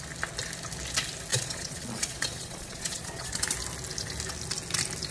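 Food frying in hot oil in a pan: a steady sizzle with many small, irregular crackles and pops.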